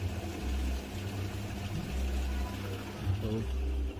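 Motor and spin-dryer tub of a Polytron twin-tub washing machine running at speed: a steady low hum that swells and fades about every second and a half. It spins smoothly, without the knocking of an unbalanced load.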